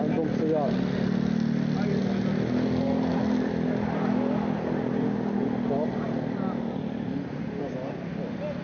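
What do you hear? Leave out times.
A motor vehicle's engine running steadily close by.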